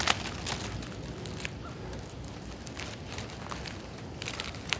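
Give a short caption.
Dry fallen leaves and twigs crackling and crinkling underfoot on the forest floor in scattered, irregular crackles.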